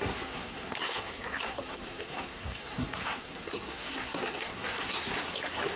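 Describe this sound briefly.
Close-miked chewing and wet mouth smacks of someone eating rice and fried fish in chili sambal by hand, a quick run of many small clicks.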